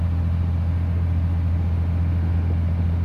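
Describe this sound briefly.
John Deere 3130 tractor's diesel engine running steadily as the tractor is driven along.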